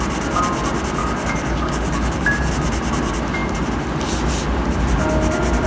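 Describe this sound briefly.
Graphite pencil scratching steadily across paper as it shades a dark patch of a sketch, with a couple of brief brighter scratches.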